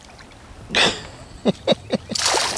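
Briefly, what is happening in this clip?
Water splashing as a hooked red drum thrashes at the surface beside a kayak.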